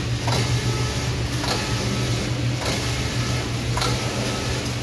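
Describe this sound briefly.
LX1132F-14GG computerized flat knitting machine running as it knits a jacquard collar.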